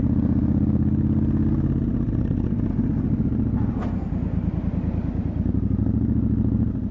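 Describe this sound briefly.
Triumph Scrambler motorcycle engine heard from the rider's seat.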